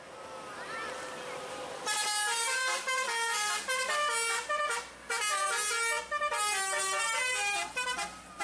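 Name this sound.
bus horn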